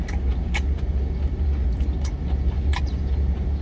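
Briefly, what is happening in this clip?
Steady low hum of an idling truck engine heard from inside the cab, with scattered short, sharp clicks of chewing and lip smacks over it.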